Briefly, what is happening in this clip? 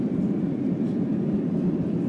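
Loud, steady noise inside the cabin of an Airbus A321 slowing down on the runway just after landing, wing spoilers raised: engine and rollout noise heard through the fuselage, heaviest in its low-middle pitch.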